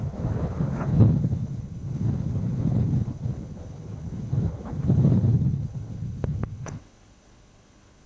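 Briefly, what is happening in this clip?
Wind buffeting a camcorder microphone outdoors.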